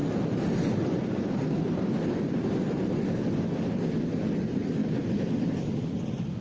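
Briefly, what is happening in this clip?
Container freight wagons rolling over a steel truss railway bridge.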